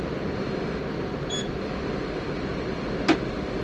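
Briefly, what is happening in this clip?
Steady hum and whir inside a NesoBus hydrogen fuel-cell bus.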